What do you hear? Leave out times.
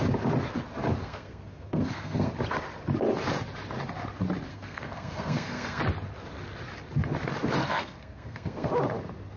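Cloth and suitcase fabric rustling and scraping in irregular bursts, with small knocks, as hands pull at a winter shirt jammed inside the suitcase. The shirt is snagged in the zipper, which is why the suitcase's lock would not open.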